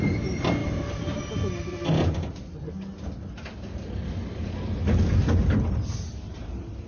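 Moscow Metro Ezh3 subway car rumbling on the rails as it slows alongside a station platform, growing quieter as it comes to a stop. There is a whine for the first couple of seconds, a sharp clunk about two seconds in, and a brief swell of rumble around five seconds.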